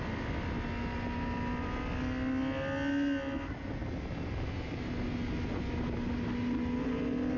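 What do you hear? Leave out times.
Sport motorcycle engine heard from onboard on a race-track lap, its pitch climbing through the revs several times and easing back between, over a steady rush of wind.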